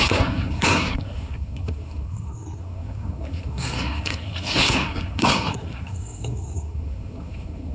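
Two windmill softball pitches, each a quick rustle of the stride and a light click at release, then about half a second later a louder sharp pop as the ball hits the catcher's mitt. Faint bird chirps sound in between.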